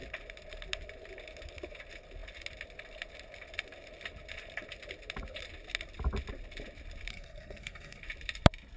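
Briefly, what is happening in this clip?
Underwater ambience heard through a camera housing: a steady, dense crackle of tiny clicks, with a few low thumps.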